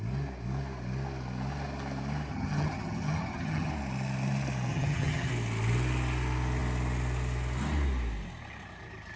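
Bobcat 2300 (Club Car 1500 XRT) utility vehicle's engine running as it drives. The engine speed rises and falls several times, then holds steady, and drops back to a low idle about eight seconds in.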